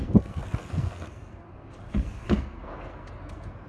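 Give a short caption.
Trials bike knocking against a stone wall as the rider hops and balances along it.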